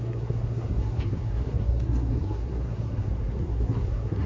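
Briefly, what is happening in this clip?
Steady low hum of a Nagano Electric Railway 3500 series (ex-Eidan 3000) car's underfloor auxiliary equipment, its static inverter and air compressor, heard from inside the car.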